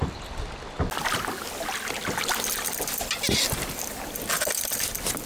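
Water lapping at a bass boat, with scattered clicks and knocks from the fishing reel and gear as a small bass is reeled in and swung aboard. A sharp knock about three seconds in is the loudest sound.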